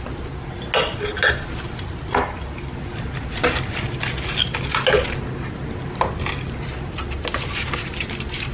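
Metal kitchen tongs clinking and knocking against the slow cooker's crock as beef shanks are turned in seasoning: a handful of short, sharp clinks at irregular intervals.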